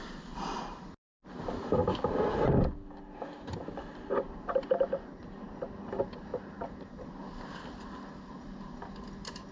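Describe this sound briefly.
Hands handling a block of ballistic gelatin on a wooden workbench.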